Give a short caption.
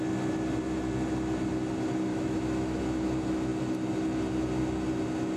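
Boeing 757-232's Pratt & Whitney PW2000-series turbofan engines heard from inside the cabin over the wing during the climb after takeoff.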